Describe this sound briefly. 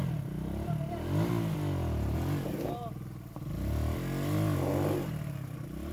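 Dirt bike engines revving up and down over and over as they climb a steep, rutted dirt trail.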